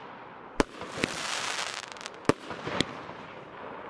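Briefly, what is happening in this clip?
Piromax PXB3501 Tryton consumer fireworks battery, a 36-shot 30 mm category F3 cake, firing its shots one after another.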